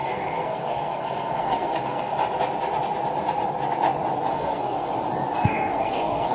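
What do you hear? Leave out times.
Hair dryer running steadily, blowing across wet acrylic paint on a canvas.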